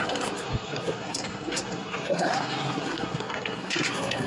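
Water splashing and dripping off a fishing landing net as it is lifted out of the lake with a small fish in it. There are scattered small splashes throughout and a louder splash and pour about four seconds in, over the steady wash of water against the boat.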